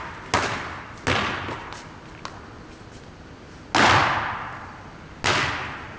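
Basketball bouncing on a gym floor: a handful of separate thuds, each ringing out with the hall's echo, the loudest about four seconds in.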